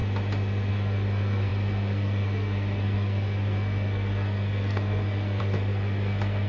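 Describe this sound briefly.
A steady low electrical hum, with a few faint clicks as the washing machine's control-panel buttons are pressed and its program dial is turned.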